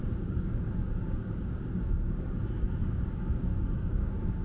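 Steady low rumbling noise with no distinct strokes or tones.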